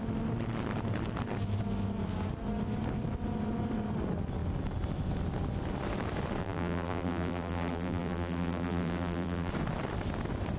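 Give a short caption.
DJI Phantom 2 quadcopter's four electric motors and propellers humming loudly in flight, picked up by the GoPro slung beneath it, with wind buffeting the microphone. The hum's pitch steps up and down several times as the throttle changes.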